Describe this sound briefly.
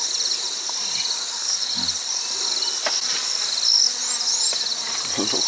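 Steady chorus of insects, a continuous finely pulsing high buzz.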